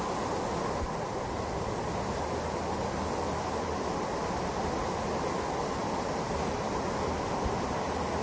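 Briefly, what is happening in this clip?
Floodwater rushing through a street in a steady, unbroken rush.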